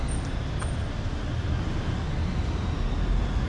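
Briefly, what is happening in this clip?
Road traffic on a city street.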